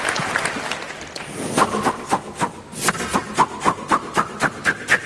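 Audience applause fading out, then a sharp knock about one and a half seconds in and another about a second later, followed by a steady clicking rhythm of about four beats a second.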